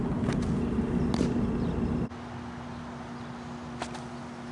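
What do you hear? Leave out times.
Pitched baseballs popping into a catcher's leather mitt.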